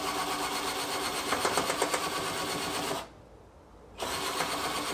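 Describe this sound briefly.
Cordless drill boring holes in a car's front fender: first a run of short trigger pulses.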